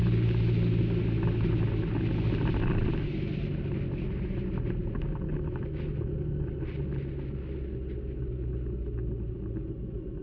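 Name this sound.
motorcycle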